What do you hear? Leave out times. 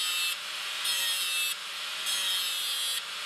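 Corded handheld electric grinder grinding down the sharp cutting edges of steel bolt-cutter jaws.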